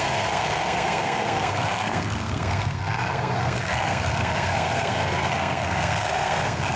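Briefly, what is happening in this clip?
Engines of several demolition-derby pickup trucks running hard together, a loud, steady din of mixed engine noise as the trucks push against one another.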